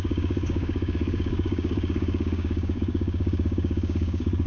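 Motorcycle engine running steadily, with a fast, even beat that holds constant throughout.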